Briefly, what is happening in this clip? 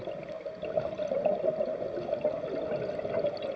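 Steady underwater wash of water picked up by a submerged camera.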